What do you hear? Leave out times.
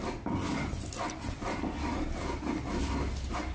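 A hand-held grinding stone rubbed back and forth over a wooden board, grinding soaked bhang (cannabis leaves) into paste: a rough, rhythmic scraping with an occasional sharper knock.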